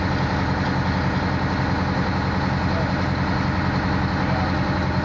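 Fire engine's engine running steadily at the pump panel, a steady low hum. The sound drops out for an instant just after the start, a tape glitch.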